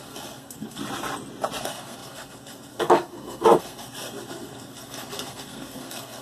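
Soft swishing of a shaving brush working lather onto a bare leg, then two sharp knocks about half a second apart, the loudest sounds, as the lathering bowl is set down on a table.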